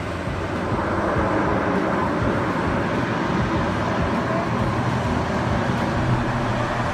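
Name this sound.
airplane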